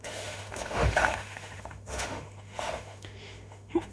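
A hand mixing cut taro stolons and shrimp with spices in a metal frying pan: a few short, soft rustling, squishing bursts as the vegetables are tossed and pressed, the strongest about a second in.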